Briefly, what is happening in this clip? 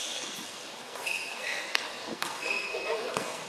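A basketball being dribbled on a gym's hardwood floor during a game, with scattered bounces and sneakers squeaking on the court, in an echoing hall with voices in the background.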